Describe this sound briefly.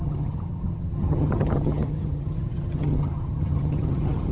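1994 Chevrolet Impala SS's LT1 V8, breathing through Tri-Y headers and a 2.5-inch catback exhaust, heard from inside the cabin during a hard autocross run. The engine revs up and eases off again and again through the tight sections.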